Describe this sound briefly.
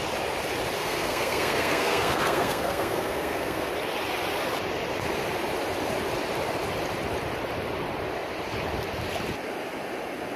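Surf washing onto a sandy beach, with wind on the microphone.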